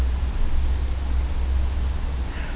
Le[]rstelle - ein kunsttherapeutisches Projekt, welches sich als Rauminstallation mit dem Thema Stille auseinander setzt. Zu besuchen im Park des Klinikums Christophsbad in Göppingen....
heima®t - eine klangreise durch das stauferland, helfensteiner land und die region alb-donau